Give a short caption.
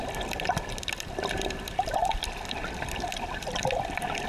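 Sea water heard from a camera held underwater: a steady, muffled gurgling wash with scattered sharp clicks and pops throughout.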